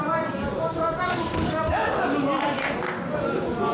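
Voices calling out around a boxing ring during a live bout, fainter than a close commentator, with a few sharp knocks about two and a half seconds in.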